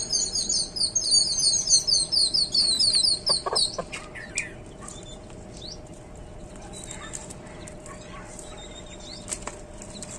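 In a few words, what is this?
chicken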